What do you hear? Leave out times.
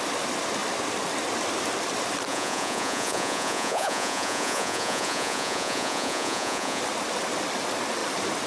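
Mountain stream rushing steadily over rocks.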